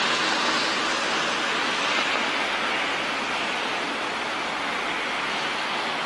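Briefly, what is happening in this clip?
Railway yard ambience.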